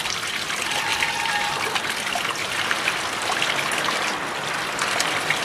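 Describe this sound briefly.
Small homemade pump-fed rock waterfall, water trickling and splashing down the stones into a shallow pool.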